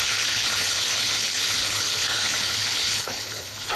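Sweet corn kernels and green capsicum sizzling in butter in a non-stick frying pan. About three seconds in the sizzle dies down, and a wooden spatula stirring in the pan gives a few sharp taps.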